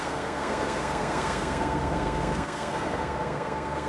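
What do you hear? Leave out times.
Water rushing and splashing along a moving boat's hull, with wind.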